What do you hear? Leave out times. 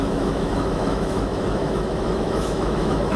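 Railway locomotive running close by at a station, a steady rumble with a low engine hum.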